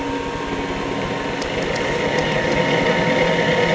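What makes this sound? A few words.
milling machine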